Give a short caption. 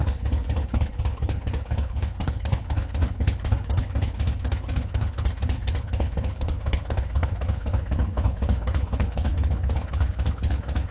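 Big Dog Mastiff's carbureted S&S 117 V-twin engine idling with a steady, even pulse, just after a cold start.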